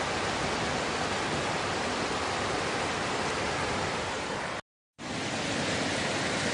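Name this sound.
river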